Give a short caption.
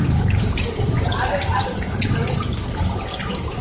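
Liquid sloshing and churning in a large aluminium pot as a long metal ladle stirs it, with scattered light clicks.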